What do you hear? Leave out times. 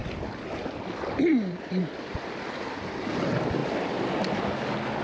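Ocean surf washing in steadily, with wind on the microphone.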